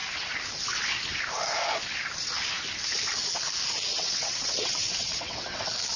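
Wet washing noise from a rug being cleaned: water splashing and trickling on a soaked carpet, with an uneven hiss that rises and falls.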